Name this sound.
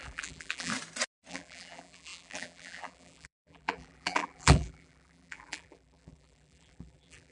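knife chopping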